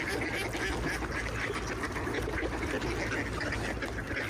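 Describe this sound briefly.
A large flock of ducks quacking and calling over one another without a break, many birds at once, growing louder at times.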